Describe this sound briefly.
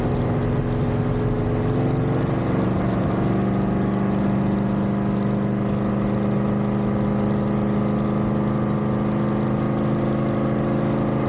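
Dodge D150's 318 small-block V8 running, heard from inside the engine bay during a test drive: a steady engine drone.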